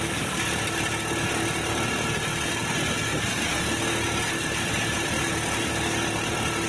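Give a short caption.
Motorcycle tricycle's engine running as it rides along a paved road, with steady wind and road noise.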